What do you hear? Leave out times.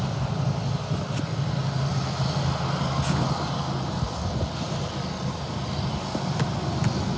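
Diesel locomotives of a Union Pacific freight train led by UP 7925 running with a steady low hum that grows louder as the train approaches.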